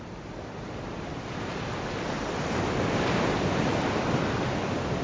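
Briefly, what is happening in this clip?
Sea surf washing over a rocky shore.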